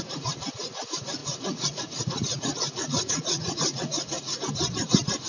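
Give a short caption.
Hand saw cutting through a bamboo stem, a faint, steady rhythm of quick back-and-forth strokes.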